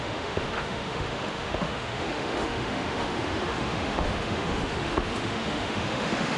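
Steady rush of water pouring over a dam spillway, an even roar with a few faint clicks on top.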